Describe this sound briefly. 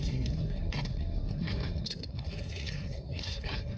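Close-up eating sounds: biting into and chewing fast food (shrimp burger, fries, crispy fried chicken), wet squishing chews with short crisp crackles scattered through.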